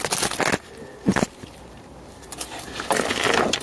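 A quick run of sharp metallic clicks and knocks from spanner work on a car's track rod end and its freshly loosened locknut. One more sharp click about a second in, then rustling handling noise near the end.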